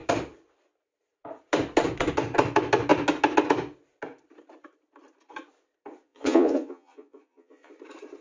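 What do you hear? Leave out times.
Hammer striking a wood chisel in quick runs of taps, chopping slots into a clamped stack of laminated particleboard pieces, with short pauses between runs.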